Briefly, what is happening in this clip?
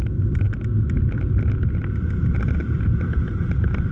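Motorcycle engine running at low riding speed, with wind rumble on the microphone.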